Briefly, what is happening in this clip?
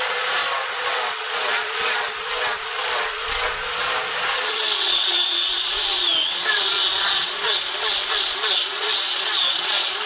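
Electric angle grinder fitted with a hoof-trimming disc, cutting a cow's hoof horn. The motor's whine sags in pitch each time the disc bites and recovers as it comes off.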